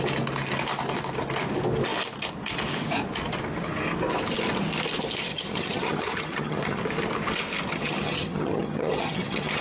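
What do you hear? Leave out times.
Wrapping paper crinkling and rustling in irregular crackles as it is folded and creased by hand around a canvas painting.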